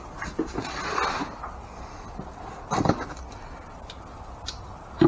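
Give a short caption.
Cardboard shipping box being handled and opened on a wooden workbench: scattered knocks and clicks.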